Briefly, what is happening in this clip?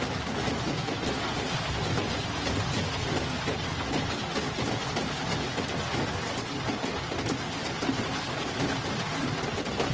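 Heavy rain drumming on a car's roof and windscreen, heard from inside the cabin as a dense, steady patter with a low rumble.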